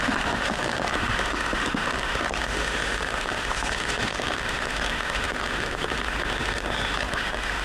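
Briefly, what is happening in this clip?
Steady rain falling, with many sharp drop ticks.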